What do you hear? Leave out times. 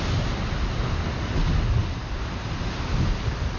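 Heavy ocean surf surging and crashing into a narrow basalt rock chasm, rising and falling with each wave, with a deep wind rumble on the microphone.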